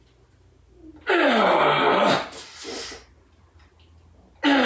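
A man grunting with strain as he presses a barbell near failure on an incline bench press: two loud voiced efforts, the first about a second in and falling in pitch, the second near the end and held steady.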